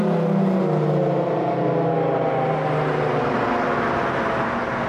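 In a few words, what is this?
warning siren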